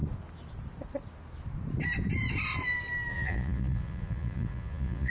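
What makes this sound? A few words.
rooster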